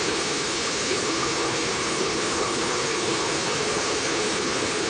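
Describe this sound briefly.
Handheld hair dryer blowing steadily, with a faint motor whine over the rush of air.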